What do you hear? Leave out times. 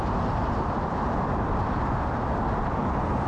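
Steady rushing noise picked up by a GoPro on a moving bicycle: wind on the microphone mixed with the sound of passing motor traffic.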